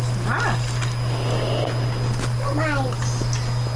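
A steady low hum, with a few short wordless voice sounds that slide up and down in pitch and a faint click.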